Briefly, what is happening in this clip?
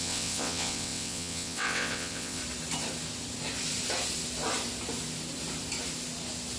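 Onion, tomato and soya chunks sizzling in hot oil in a steel kadhai, with a steady frying hiss.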